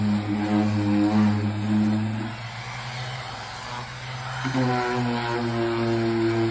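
Electric random orbital sander running steadily while wet-sanding fresh automotive paint with 1500-grit paper. About two and a half seconds in it is lifted off the panel, and for about two seconds the sound thins and drops while the motor keeps humming. Then it is set back down and the fuller sanding sound returns.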